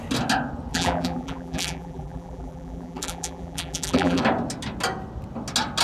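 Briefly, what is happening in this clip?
Irregular clusters of sharp metallic clicks and clanks from a wrench and metal fittings as a spent automatic grease lubricator is worked loose and unscrewed from a bearing housing.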